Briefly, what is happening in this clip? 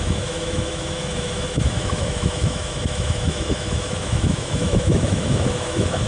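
Tour boat's motor running steadily with a constant hum, under irregular low thumps.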